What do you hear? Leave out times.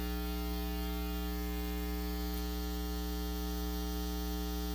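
Steady electrical mains hum, an unchanging low buzz with a stack of overtones.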